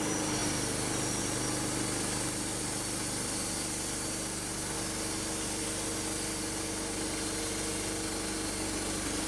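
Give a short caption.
Homemade band sawmill running steadily under load, its small petrol engine driving the band blade as it cuts along a spruce log.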